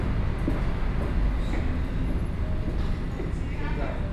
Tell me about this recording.
In the restaurant, Binaural recordings, Zoom H4n+ Soundman OKM II